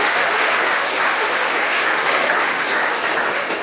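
Audience applauding, dense and steady, thinning out slightly near the end.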